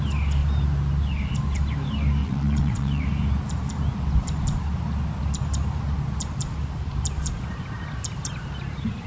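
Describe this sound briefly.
Birds calling outdoors.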